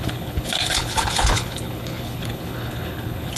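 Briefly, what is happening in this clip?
A sharp kitchen knife cutting the backbone out of a raw whole chicken, crunching through bone in crackling runs of small clicks.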